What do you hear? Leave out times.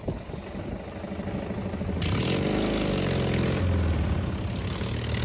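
Engine of a Murray garden tractor modified for off-roading, driving past.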